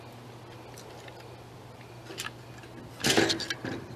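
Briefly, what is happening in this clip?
Hands handling 3D-printed plastic sample strips and their metal screws on a wooden board: scattered clicks, clinks and rustles over a steady low hum.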